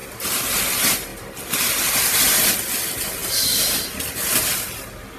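Clear plastic wrapping rustling and crinkling in several bursts as it is pulled off a padded chair, dying away about five seconds in.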